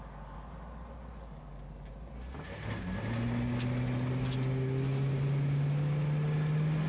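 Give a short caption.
A 1966 Chevy Biscayne's 396 big-block V8 heard from inside the cabin, rumbling low.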